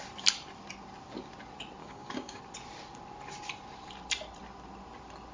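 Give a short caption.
A person chewing a mouthful of pan-seared beef short rib.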